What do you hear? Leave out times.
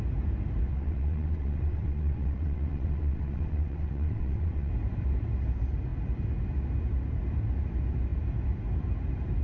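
Steady cabin noise of a Boeing 737 MAX 9 airliner on final approach with its flaps extended: engine and airflow noise heard inside the cabin, strongest low down.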